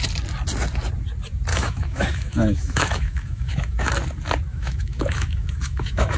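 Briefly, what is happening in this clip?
Scattered faint scuffs, taps and scrapes of hands and climbing shoes on sandstone as a climber moves up a boulder problem, over a low steady background rumble.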